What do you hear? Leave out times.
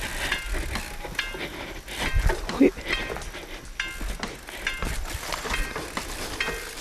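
Mountain bike riding down a bumpy dirt singletrack: scattered knocks and rattles from the bike over the bumps, over rolling tyre and wind noise.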